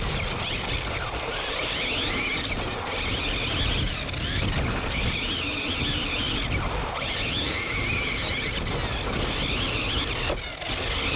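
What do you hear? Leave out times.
Agama A319e 1/8th-scale electric buggy's Tekin Redline Gen 3 brushless motor and drivetrain whining, the pitch rising and falling repeatedly with the throttle, over a steady rumble of tyres and chassis on the dirt track, heard from onboard the car.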